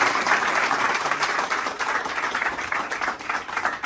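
A roomful of people applauding, the clapping slowly thinning and fading.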